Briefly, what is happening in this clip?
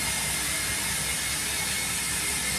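Hotpoint Smart Tech washing machine ramping up into its final spin on Eco Cottons.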